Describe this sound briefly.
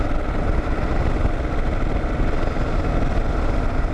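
2009 Kawasaki KLR650's single-cylinder engine running steadily as the bike cruises, with wind and road rush over it.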